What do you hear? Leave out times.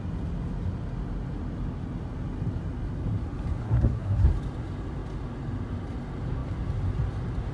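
Low, steady road and engine rumble of a moving car, heard from inside the cabin.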